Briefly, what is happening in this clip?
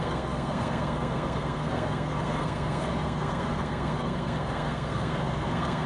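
Scania OmniCity CN270UB city bus running in service, heard from aboard: steady engine and road noise.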